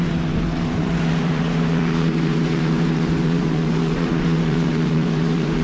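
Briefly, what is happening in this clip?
Outboard motor running at a steady cruising speed, pushing a wooden dugout canoe, with water rushing and spraying along the hull.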